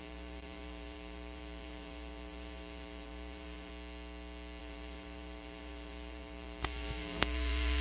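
Recording dropout: near silence with only a faint steady hum. About six and a half seconds in, two clicks are followed by a louder electrical mains hum as the audio feed comes back.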